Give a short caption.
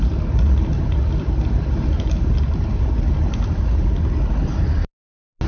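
Car cabin noise while driving on a wet road: a steady low engine and road rumble with tyre hiss from the wet pavement.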